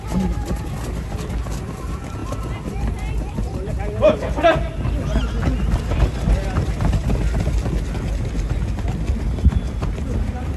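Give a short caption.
Footfalls of a group of people running across grass and a dirt track, over a steady low rumble.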